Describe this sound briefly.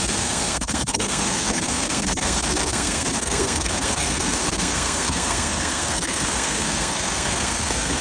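Water jets of a drive-through wheel wash spraying against an SUV's wheels and underbody as it rolls through: a steady, even hiss.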